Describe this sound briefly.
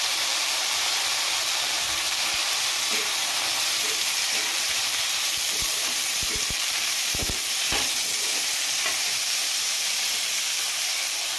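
Diced potatoes and green beans sizzling in hot oil in an aluminium kadhai, stirred with a flat metal spatula that scrapes and knocks against the pan.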